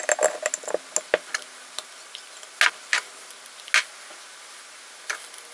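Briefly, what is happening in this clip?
Small steel parts and the apron casting of a Myford ML7 lathe being handled during reassembly: irregular sharp metallic clicks and knocks as parts are picked up, fitted and set down, with light rustling between them.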